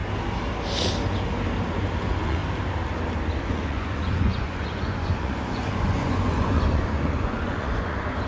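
Road traffic at a town junction: a steady rumble of passing vehicles' engines and tyres, with one brief sharp hiss about a second in.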